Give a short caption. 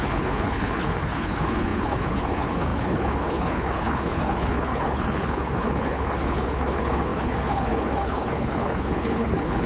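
Bulldozer's heavy diesel engine running under load with its steel tracks clanking, a faint wavering squeal above the engine.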